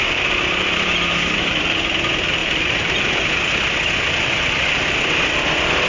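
Motor scooter engine running at idle, a steady mechanical drone with hiss, rising slightly in pitch about five seconds in.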